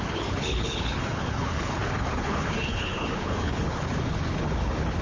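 Steady rush of road traffic going by on a busy street, with a low rumble from passing vehicles.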